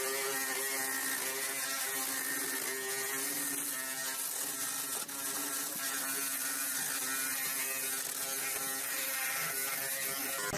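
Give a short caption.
Electric drill spinning a sanding disc on a long extension shaft against a wooden tree stump: a steady motor whine with an abrasive hiss.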